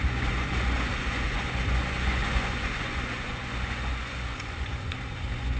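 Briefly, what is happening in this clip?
Motorcycle engine running at a steady road speed under loud wind rush on the microphone.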